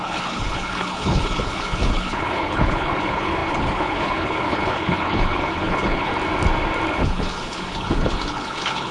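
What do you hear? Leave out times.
Shower running: water spraying from the shower head and splashing steadily.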